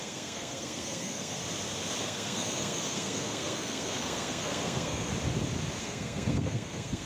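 Sea waves washing and breaking against shore rocks, with wind on the microphone; a heavier surge swells up about five and a half seconds in.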